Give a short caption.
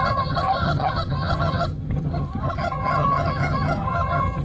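Rapid, repeated goose honks and clucks run almost without a break, with a few short pauses.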